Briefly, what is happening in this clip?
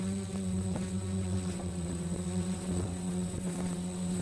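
DJI F450 quadcopter's four brushless motors and propellers buzzing steadily in flight, heard up close from the camera mounted on it. The pitch wavers a little as the throttle shifts.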